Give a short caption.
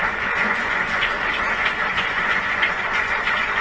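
A steady hiss with many faint scattered clicks, played through a television speaker.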